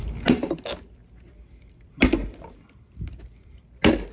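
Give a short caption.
Sharp wooden cracks from a hickory log being split open with wooden wedges.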